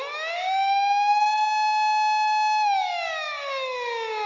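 Siren wailing as the opening of a punk rock track: it rises quickly at the start, holds one steady tone, sinks slowly from about three seconds in, then climbs back up near the end.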